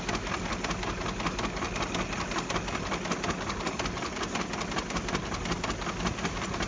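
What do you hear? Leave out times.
Case steam engine running steadily as it powers a sawmill, with a fast, even beat of exhaust knocks over a continuous steam hiss.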